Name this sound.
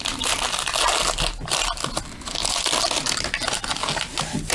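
card pack wrapper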